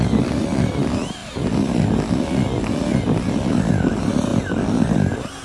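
Cordless drill with a whisk mixing paddle running in a plastic bucket, churning freshly wetted fishing groundbait. It eases off briefly about one and a half seconds in, runs on, and stops about five and a half seconds in.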